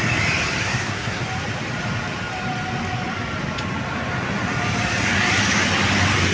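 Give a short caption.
Busy road traffic with motorcycles and scooters passing close by: engines running and tyre noise in a steady wash.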